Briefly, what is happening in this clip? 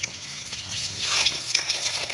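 Water gushing from a hose into a wicker basket of live magur catfish, splashing and trickling with many small splashes, over a steady low hum.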